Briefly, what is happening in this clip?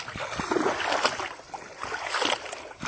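Wading footsteps in shallow floodwater: irregular sloshing and splashing as the legs push through the water and rice stubble.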